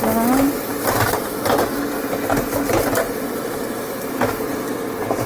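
Ninja air fryer basket being handled: a scatter of light plastic clicks and knocks, with a louder clunk near the end as the basket is slid back into the fryer.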